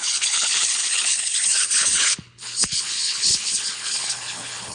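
Compressed-air blow gun hissing as it blows debris off the engine around the valve cover before the cover comes off. Two long blasts with a short break about two seconds in, the second easing off near the end, with a few sharp clicks.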